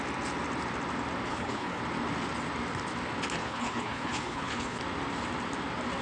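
Steady outdoor background noise, with two short sharp knocks about three and five seconds in.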